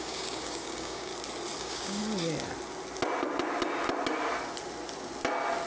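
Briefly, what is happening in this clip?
Shredded Brussels sprouts sizzling in oil in a stainless steel skillet as they are stirred with a wooden spatula.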